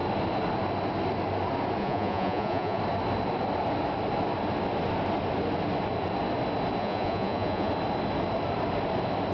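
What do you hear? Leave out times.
SkyVenture indoor vertical wind tunnel running at flying speed: a loud, steady rush of air driven by the tunnel's fans, with a faint high whine held underneath.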